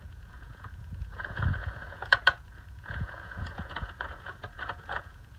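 Motorized Pounce cat toy running, its feather lure whirring around under the cover, with sharp clicks and taps as kittens paw at it, loudest as two quick clicks about two seconds in.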